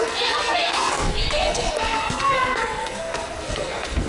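Background voices of visitors, children among them, talking with no one voice in front, with a few sharp clicks and a brief low rumble a little after a second in.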